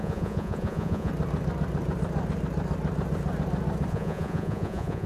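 A vehicle engine idling steadily, with a fast, even pulse.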